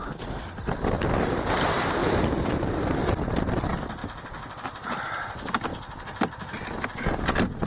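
Strong wind buffeting the microphone, a loud steady rush, with a few sharp knocks and scrapes of plastic ice-fishing sleds being handled, mostly in the second half.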